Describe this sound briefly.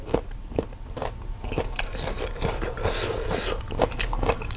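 Close-up biting and chewing of crisp raw sour fruit, green mango among it.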